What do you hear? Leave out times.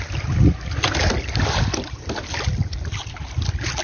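Wind rumbling low on the microphone.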